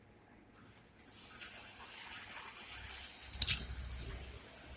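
Batter-coated soya chunks sliding into hot oil in a kadai and deep-frying, a steady sizzle starting about a second in, with a sharp crackle of spitting oil a little past halfway.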